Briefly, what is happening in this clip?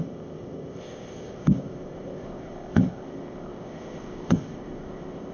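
Fingertips tapping on a desk pad while waiting.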